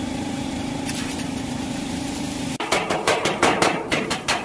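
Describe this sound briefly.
Arc welding on steel plate: the crackling, sizzling arc of a stick welder.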